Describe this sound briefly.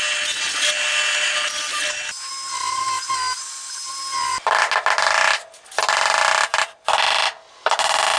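Hand tools working pine boards in short cut-together clips.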